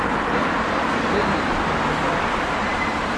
Dublin Rd, Belfast, UK - Dublin Road
Recording in front of two bars which are now closed (Filthy’s and The Points), a little number of pedestrians and vehicles passing, the sound of a skateboarder, little bit of wind. This is five days after the new Lockdown 2 in Belfast started.
21 October, 19:40